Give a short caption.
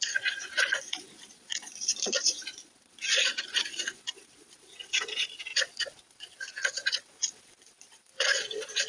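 A squirrel chewing food right at the microphone.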